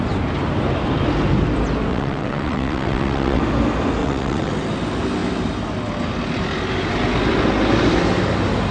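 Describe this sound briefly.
Cars driving past with a steady rumble of engines and tyres.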